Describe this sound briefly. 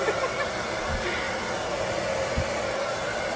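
Handheld hair dryer blowing steadily on a wet chicken's feathers.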